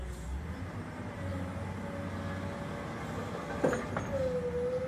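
Hydraulic excavator running: steady diesel engine rumble with a whine, and a sharp knock about four seconds in, after which the whine holds louder and steady.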